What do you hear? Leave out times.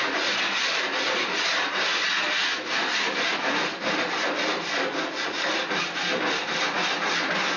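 Hand deburring of aluminum aircraft spar parts.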